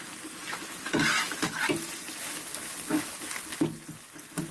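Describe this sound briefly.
Buckwheat-chive pancake sizzling and crackling as it fries in oil in a frying pan.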